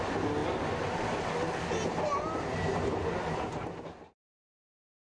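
A Randen (Keifuku Electric Railroad) tram running along the track, heard from inside the car: a steady rumble of motors and wheels on rail. It fades out quickly a little before four seconds in.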